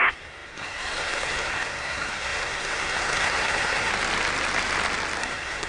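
Audience applauding, fairly faint, swelling slightly and then dying away near the end.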